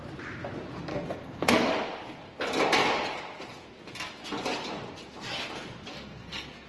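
Car being pushed by hand up a car trailer's metal loading ramps: clanks, knocks and rattles from the ramps and trailer as the wheels roll on. Two loud rushes of noise come about one and a half and two and a half seconds in, followed by a string of smaller knocks and clicks.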